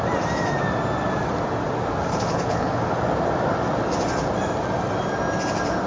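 Steady wind noise buffeting the microphone, with gulls calling several times.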